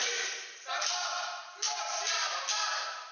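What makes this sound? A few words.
group chant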